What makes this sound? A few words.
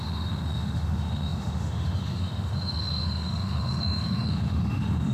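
freight train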